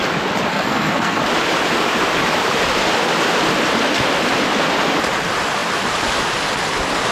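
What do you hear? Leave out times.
Steady rushing of flowing water from a forest stream or cascade.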